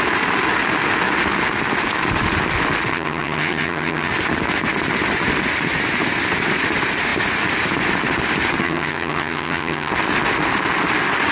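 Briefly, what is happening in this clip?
Heavy rain falling steadily, a continuous even hiss of downpour.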